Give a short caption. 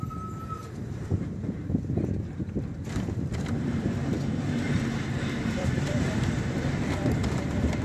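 Bus running at speed on the road: steady engine and road noise with wind rushing past the side window.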